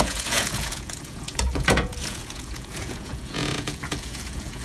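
Kitchen knife cutting through a wedge of napa cabbage on a plastic cutting board, a few separate crunching cuts as the blade goes through the crisp leaves.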